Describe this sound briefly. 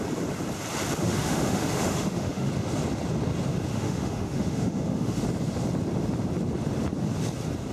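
Wind buffeting the microphone over the rush of the bow wave along the hull of a pilot cutter sailing fast.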